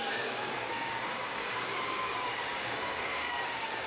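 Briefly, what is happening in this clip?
Long-reach electric wall sanders with dust-extraction hoses running on a putty-coated ceiling.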